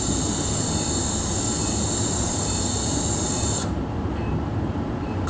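High-speed otologic surgical drill with a 0.8 mm diamond burr running with a steady high whine as it grinds down the hydroxyapatite head of a titanium TORP prosthesis. About four seconds in, the drill stops for about a second and a half, then starts again.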